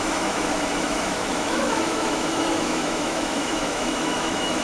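Steady rushing air with a low, even hum from a running blower motor, holding at one level throughout.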